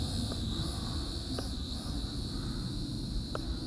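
Protocol Kaptur GPS drone's brushed motors and propellers whining steadily as it lifts off and climbs on its own after takeoff, over low wind rumble on the microphone.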